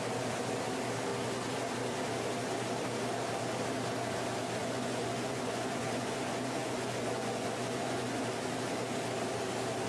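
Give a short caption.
Mini rice mill running steadily: a continuous mechanical hum and whir with a few steady tones.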